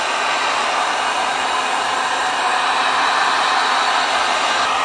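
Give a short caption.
Handheld heat gun blowing steadily over wet acrylic pour paint to pop surface bubbles.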